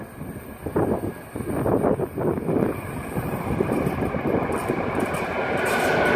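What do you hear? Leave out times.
Long freight train of loaded timber wagons passing close by, its wheels rumbling and clattering over the rail joints.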